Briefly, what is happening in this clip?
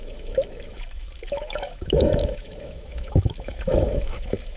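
Seawater sloshing and gurgling around a camera held by a swimming snorkeler, partly underwater.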